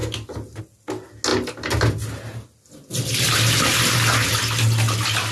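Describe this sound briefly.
Water splashing and knocking in a bathtub where beef tripe is soaking.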